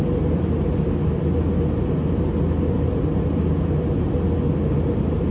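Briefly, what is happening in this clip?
Airbus A320neo cabin noise in flight: the engines and the airflow over the fuselage make a steady, even drone, heaviest in the low range, without change.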